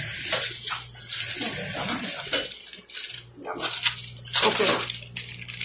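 Large paper pattern sheets rustling and sliding as they are handled and laid over one another, in uneven bursts, over a low steady hum.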